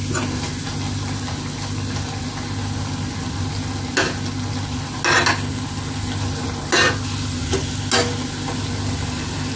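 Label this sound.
frying food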